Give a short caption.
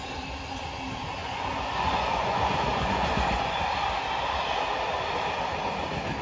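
Freight train of loaded car-carrier wagons rolling past close by: a continuous rumble and rattle of wagon wheels with clickety-clack over the rail joints, swelling and easing as different wagons go by.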